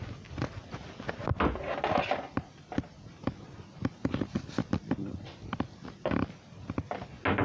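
Irregular knocks, taps and rustling close to the microphone, typical of a phone being handled and moved about. The sharpest knock comes about one and a half seconds in, and a denser cluster of knocks comes near the end.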